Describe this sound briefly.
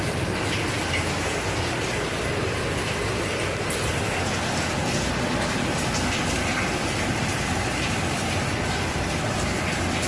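Steady, even hiss with scattered faint ticks, with a rain-like character.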